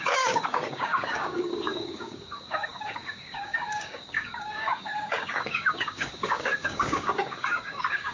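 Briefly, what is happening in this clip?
A large flock of 43-day-old broiler chickens clucking and calling over one another without pause, with a steady high tone underneath.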